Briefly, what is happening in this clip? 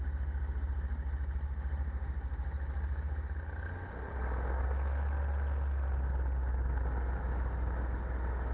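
Paramotor engine and propeller running in flight.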